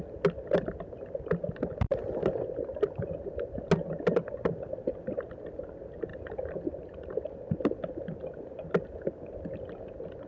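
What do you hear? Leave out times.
Rain falling on a trail camera: many irregular sharp taps of drops over a steady hum.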